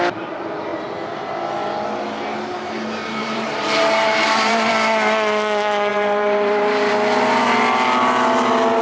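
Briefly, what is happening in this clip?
Racing car engines at high revs as cars lap the circuit, a BMW M3 and a Dodge Viper among them. The pitch climbs and drops with throttle and gear changes. The sound breaks off abruptly several times as one pass gives way to the next.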